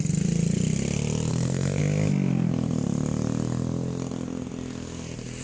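A motor vehicle engine passing by. Its note climbs and grows louder, peaks a little over two seconds in, then drops in pitch and fades away.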